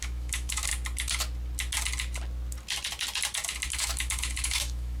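Typing on a computer keyboard, quick runs of keystrokes in three bursts, over a steady low hum.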